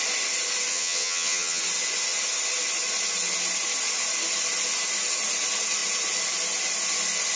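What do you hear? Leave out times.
Sawmill band saw running steadily while its blade rips a long, thin timber board lengthwise: a continuous high hiss over a steady hum.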